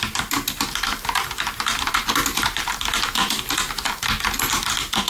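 Fast typing on a Logitech POP Keys mechanical keyboard with round typewriter-style keycaps: a quick, uneven run of key clicks, many strokes a second.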